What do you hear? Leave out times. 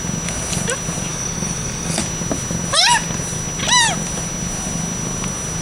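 Very young silver Bengal kittens mewing.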